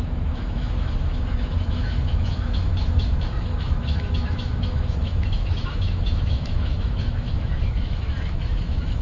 Daan Forest Park, 大安區 Taipei City - Bird calls
Bird calls, Frogs chirping, in the park